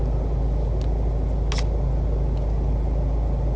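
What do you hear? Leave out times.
Steady low hum inside a car cabin, with a handful of light clicks and taps from fingers on the infotainment touchscreen scattered through.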